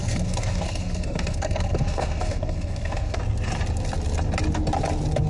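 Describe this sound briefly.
Cardboard takeout chicken box and paper bag being handled, with repeated short crackles and clicks, over the steady low rumble of a car cabin.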